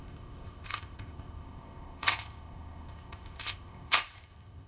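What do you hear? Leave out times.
Sharp plastic clicks and taps of LEGO pieces as a hand lifts and lowers the hinged hood of a LEGO Pizza Planet truck, over a steady low electrical hum. The clicks come irregularly.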